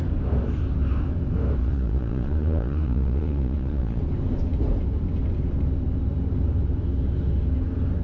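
Moving train, a steady low rumble.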